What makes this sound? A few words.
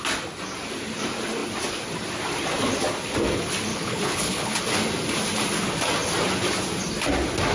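fabric slapping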